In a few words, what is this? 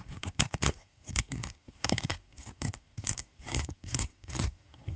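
object handling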